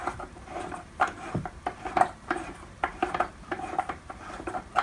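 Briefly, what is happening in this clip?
Knee-brake lever on a drill press being turned by hand in its threaded hole.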